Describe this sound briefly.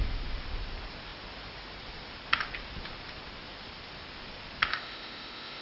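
Computer mouse clicks.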